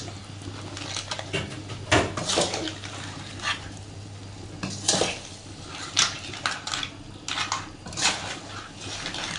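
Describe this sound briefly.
Steel ladle scraping and clanking against a wok as whole crabs are stirred through a thick masala, with the crab shells knocking against the pan. The clatters come irregularly, in clusters, over a faint low hum.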